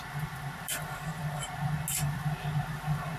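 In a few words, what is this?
skimmer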